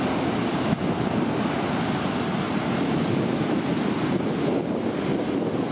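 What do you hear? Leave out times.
Heavy storm surf breaking around the piles of a concrete pier and washing up onto a sand beach: a continuous loud rush of churning water.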